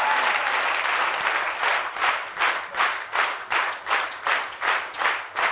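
Audience applauding: a dense wash of clapping that after about two seconds falls into rhythmic clapping in unison, about three claps a second.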